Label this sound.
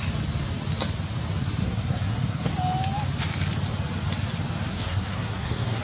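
background noise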